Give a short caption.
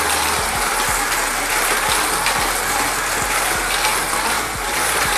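1/32-scale Policar slot cars lapping the track, their small electric motors and gears whirring steadily.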